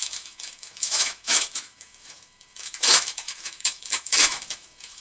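Plastic trading-card pack wrapper crinkling and tearing as it is torn open by gloved hands, in several short rustles, the loudest about four and a half seconds in.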